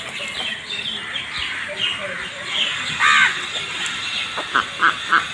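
Domestic ducks quacking, with a longer call about three seconds in and three short, loud quacks in quick succession near the end, over a steady background of softer calls.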